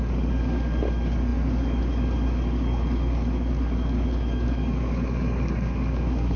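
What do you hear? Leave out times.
An engine running steadily: a loud, even low rumble with a faint high whine over it and no change in speed.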